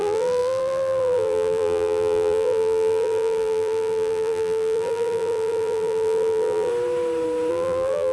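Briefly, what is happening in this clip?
6-inch FPV quadcopter's iFlight Xing motors and propellers whining in flight, several close tones sliding up and down in pitch with the throttle.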